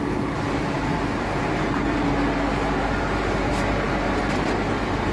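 Steady hum and rush of aquarium filtration equipment, pumps and moving water, running on throughout, with a couple of sharp knocks about three and a half and four and a half seconds in.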